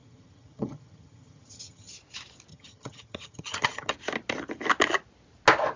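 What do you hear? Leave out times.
Hands handling nail-art supplies on a tabletop: small clicks and taps of glass, plastic and a brush being set down.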